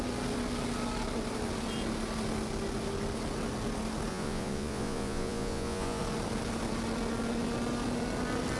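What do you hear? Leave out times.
Motorcycle engine running at a steady cruise, its drone drifting slightly up and down in pitch, over loud wind noise.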